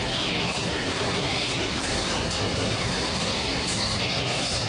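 Footsteps crunching on a path of dry fallen leaves, with a few short, high bird calls over a steady outdoor hiss.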